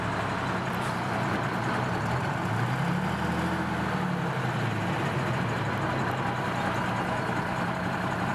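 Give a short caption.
Engine of a vintage GM "Old Look" transit bus running as the bus pulls away and drives along the street.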